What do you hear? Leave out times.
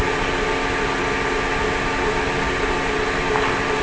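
Steady background hum with a few constant tones over a low rumble.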